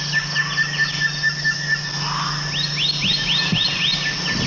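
Tropical forest ambience: a steady high insect drone with a rapid series of short chirped calls, about six a second, which fade and then return strongly about three seconds in. A single soft low thump comes just before the end.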